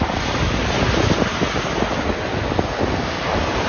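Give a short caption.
Strong wind buffeting the microphone: a steady rushing noise with a low, gusting rumble.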